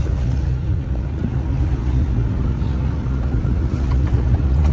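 Steady low rumble of a vehicle running, with a faint hiss above it.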